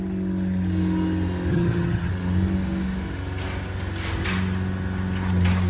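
Optimas H99 paving-stone laying machine's engine running steadily, its pitch shifting a little as the machine drives with its clamp head raised. From about three and a half seconds in, a few short rasping noises join the engine.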